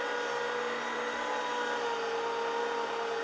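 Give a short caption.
STX Megaforce Classic 3000 electric meat grinder running on its fast speed, a steady motor hum, as meat is pushed through the 1/8-inch grinding die.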